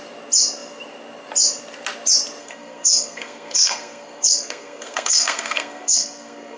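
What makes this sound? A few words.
rail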